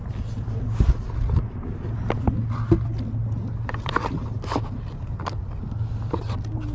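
Baseball cards being flipped through and handled in a cardboard storage box: scattered light clicks, taps and paper rustles over a low steady hum.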